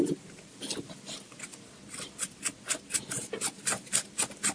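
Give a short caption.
Socket ratchet clicking as it is worked back and forth on a bolt under a motorcycle engine.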